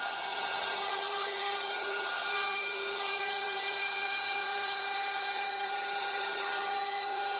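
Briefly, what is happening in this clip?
DeWALT DCW600 cordless compact router in a plunge base, running at full speed with its bit cutting into wood.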